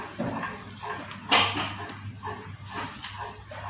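A dog whimpering in short repeated sounds, with one louder, sharper cry about one and a half seconds in, over a low steady hum.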